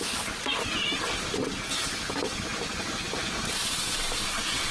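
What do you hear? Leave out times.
Water pouring and splashing in stretches, with small knocks, while chickens cluck in the background.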